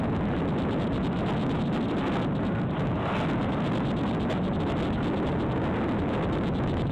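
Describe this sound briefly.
Passenger train running along the track, a loud steady rumble heard from an open carriage window, with wind buffeting the microphone.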